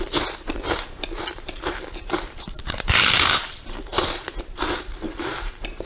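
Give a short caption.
Close-miked eating: a person chewing and biting into food, with a run of soft crackly chewing noises and several louder crunchy bites scattered through.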